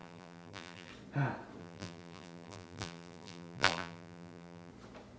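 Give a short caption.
Handling sounds at a table.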